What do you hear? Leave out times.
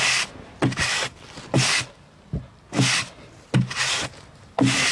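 Stihl MS 880 Magnum chainsaw on an Alaskan chainsaw mill, running steadily.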